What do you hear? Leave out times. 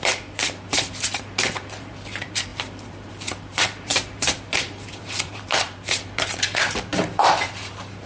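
A deck of Kuan Yin oracle cards being shuffled by hand.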